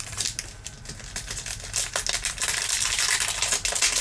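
Foil trading-card pack wrapper crinkling as it is handled and torn open. The crackles are sparse at first and grow into a dense run through the second half.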